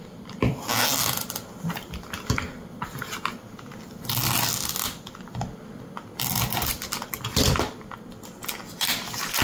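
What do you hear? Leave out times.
Plastic shrink wrap on a cardboard trading-card box being cut with scissors and torn off by hand, crinkling and tearing in scattered bursts.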